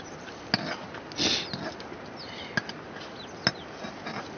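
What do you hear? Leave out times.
A ladle stirring and knocking in a metal pot over an open wood fire.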